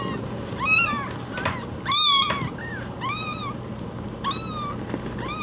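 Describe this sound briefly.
Week-old newborn kittens mewing over and over.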